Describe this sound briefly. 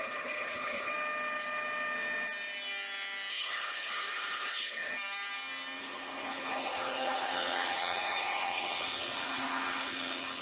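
Stationary woodworking machines running with a steady motor whine: a table saw ripping a board and a jointer planing a rough slab. Several stretches of harsher cutting noise come as the wood is fed through, and the whine shifts in pitch a few times as one pass gives way to another.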